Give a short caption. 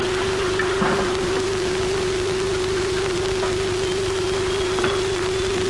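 Roar of the Burya cruise missile's rocket boosters at launch.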